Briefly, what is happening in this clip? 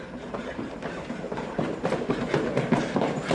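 Several people running on a hard hallway floor.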